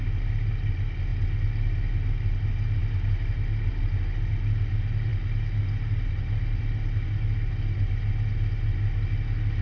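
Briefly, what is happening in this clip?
Light airplane's engine and propeller running with a steady, deep drone, picked up by a camera mounted on the wing while the airplane taxis.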